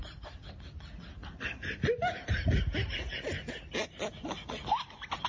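People snickering and laughing in quick bursts, getting louder about one and a half seconds in.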